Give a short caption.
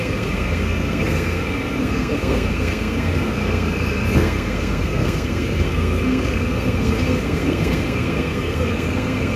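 Interior running noise of a MAZ 216.066 city bus under way: a steady low drone with a constant high whine over it.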